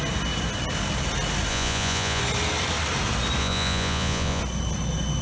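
Siemens Combino trams running on street track among road traffic: a steady rolling rumble and traffic noise. Near the end there is a falling whine as a tram passes close.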